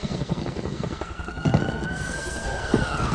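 A siren wailing: a single tone comes in about half a second in, climbs slowly in pitch, then falls away through the last second, over a low crackling noise.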